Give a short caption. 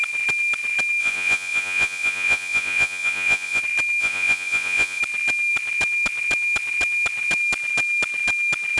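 NOAA-19 weather satellite's APT image signal, FM-demodulated by an RTL-SDR receiver.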